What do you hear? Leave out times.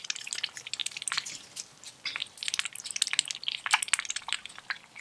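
Water dripping and splashing into a shallow plastic kiddy pool as wet greens are lifted and dangled over it, a quick run of small irregular drips.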